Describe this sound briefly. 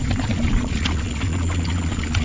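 Bass boat on the water: a steady low rumble with a wash of water noise, and a few faint clicks.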